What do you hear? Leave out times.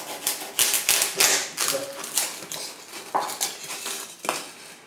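Kitchen knife sawing through a block of stiff blue foam, a run of short rasping, crunching strokes.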